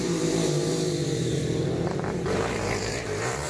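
Dirt motorcycle engine revving as the bike rides past on a dirt track, its pitch wavering up and down.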